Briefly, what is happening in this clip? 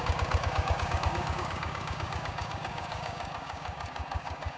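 Two-wheel walking tractor's single-cylinder diesel engine running steadily as it pulls a rice seeder and rake.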